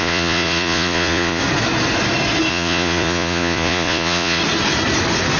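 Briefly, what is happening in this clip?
CSX intermodal freight train's container cars rolling past at speed: a steady rumble with wheel clatter over the rail joints.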